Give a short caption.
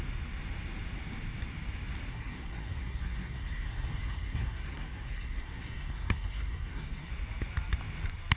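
Wind buffeting the camera microphone during the descent under an open parachute: a steady low rumble.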